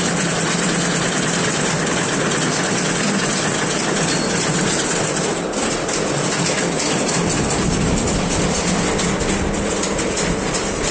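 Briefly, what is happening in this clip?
Several manual typewriters clattering at once as students type: a dense, continuous stream of key strikes.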